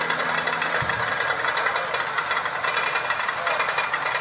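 Heavy truck's diesel engine running with a rapid knocking rattle during a recovery tow. A steady low hum under it cuts off about a second in.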